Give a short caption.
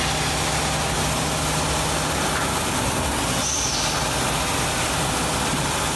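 CNC vertical milling machine cutting steel: a steady spindle hum and cutting noise with coolant spray, broken by a few brief sharper noises.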